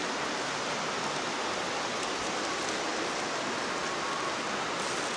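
The Iya River rushing over boulders below, a steady hiss of running water.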